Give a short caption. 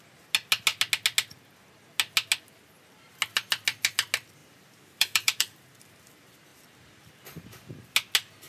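Hand chisel being hammered into the wood at the top of a bonsai trunk: quick runs of sharp metallic taps, several in a row, with short pauses between.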